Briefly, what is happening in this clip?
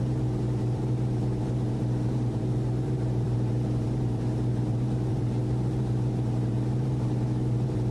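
Loud, steady drone of an airliner's engines heard inside the passenger cabin on approach: a deep constant hum with several steady tones above it and airflow hiss, unchanging throughout.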